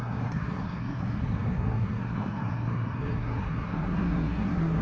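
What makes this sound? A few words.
car exhaust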